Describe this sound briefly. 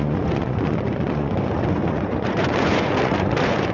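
Moving passenger train heard at an open carriage window: a steady rush of running noise and wind, with wind buffeting the microphone.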